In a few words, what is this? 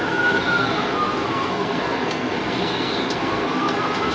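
siren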